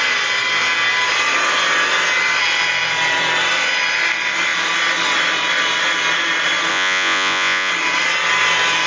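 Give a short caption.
Electric rotary polisher running steadily as its foam pad buffs car paint, its tone shifting a few times.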